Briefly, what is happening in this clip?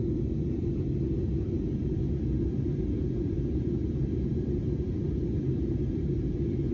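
Jet airliner cabin noise in flight shortly after takeoff, heard from a window seat over the wing: engine and airflow noise as a steady, loud low rumble.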